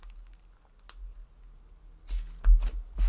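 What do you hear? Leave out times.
Hands playing with a clay-heavy butter slime on a table: soft sticky tearing and clicking as it is poked, pulled and pressed, with low thumps of hand on table.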